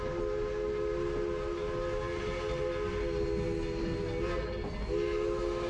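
Steam locomotive whistle sounding a long, steady chord over a low rumble, cut off for a moment about four and a half seconds in and then blown again.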